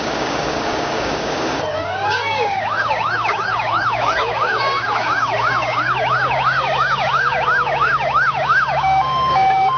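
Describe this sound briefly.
A truck engine running.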